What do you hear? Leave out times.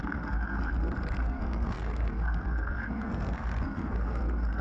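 Mountain bike riding fast on a dirt trail, heard from an on-board action camera: steady wind buffeting the microphone over tyre noise on the dirt, with frequent knocks and rattles as the bike goes over bumps.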